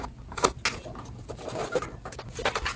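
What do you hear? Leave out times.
Scattered light clicks, taps and scrapes of a hand tool and hands working on a motorcycle's fuel-injection area.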